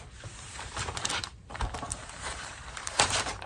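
Plastic film crinkling under a cloth rubbed over it, in faint irregular rustles, as glued decoupage paper on a glass block is pressed flat to push out trapped air.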